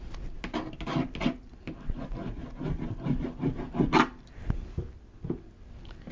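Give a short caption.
Wooden skewer scratching and scraping across paint-covered paper in quick repeated strokes.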